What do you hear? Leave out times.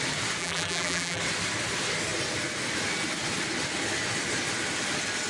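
Almond cleaning machinery running with in-shell almonds going through it: a steady, dense mechanical noise.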